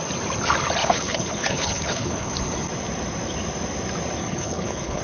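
Gentle water sloshing and a few faint drips as a gar is rinsed in shallow river water at the bank, over a steady high chirring of crickets.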